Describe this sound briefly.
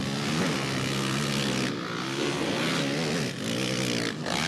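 Racing quad bikes' engines revving hard, their pitch climbing and dropping again and again as they accelerate, shift and pass, with several engines overlapping.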